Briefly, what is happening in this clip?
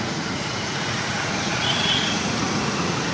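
Street traffic of motorcycles, auto-rickshaws and cars passing: a steady mix of small engines and tyre noise.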